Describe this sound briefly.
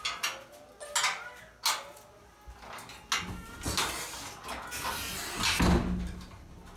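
Steel frame pieces of an industrial sewing machine stand clinking and knocking as they are fitted and bolted together: many separate sharp strikes, several with a short ring after them.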